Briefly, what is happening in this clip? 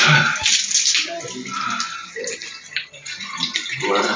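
Water splashing from a cast-iron hand pump as a man washes his face.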